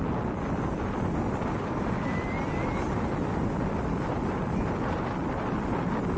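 Ocean surf breaking and washing up a sandy beach, mixed with wind buffeting the microphone: a steady, loud rush.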